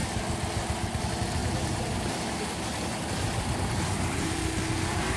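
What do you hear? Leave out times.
Drag-race car engines at the starting line running loud, a heavy, choppy rumble with revving.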